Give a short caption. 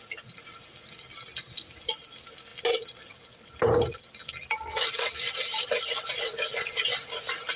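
Sliced onions and ginger-garlic paste frying in hot oil in a clay pot.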